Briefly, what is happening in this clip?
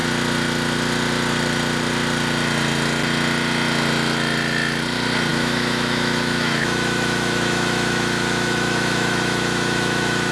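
Small engine running steadily at constant speed, with a steady high whine on top.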